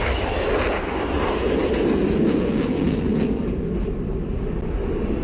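Fighter jet's engines heard loud and steady from the ground during a display pass, a continuous rumbling jet noise.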